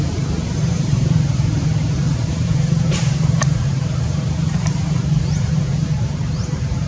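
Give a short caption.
Steady low outdoor rumble, with a few faint, short high chirps scattered through it.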